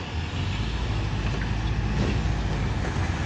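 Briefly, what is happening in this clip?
Steady engine and road noise heard from inside a moving vehicle, a continuous low hum.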